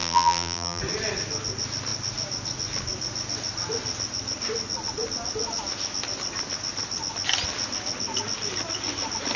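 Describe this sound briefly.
Steady, high-pitched chorus of chirring insects with a fast, even pulse. A few short, lower notes are scattered through it.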